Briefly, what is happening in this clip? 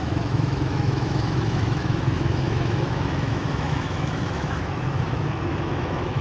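Steady low mechanical rumble, like an engine running at idle, with faint background voices.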